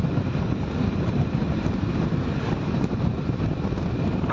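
Wind buffeting the microphone of a motorcycle riding along a highway, a steady low rumble over the bike's running and road noise.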